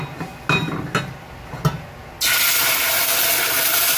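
A few sharp clinks, then about two and a half seconds in a sudden loud, steady sizzle as blended red chile sauce is poured into hot oil in a stainless steel pot, frying the sauce.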